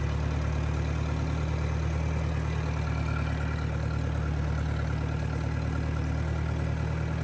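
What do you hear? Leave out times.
Tractor engine running steadily with a deep drone.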